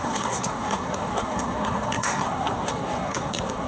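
Close-miked chewing and biting of a mouthful of rice-noodle salad, with small wet mouth clicks throughout and one sharper click about one and a half seconds in.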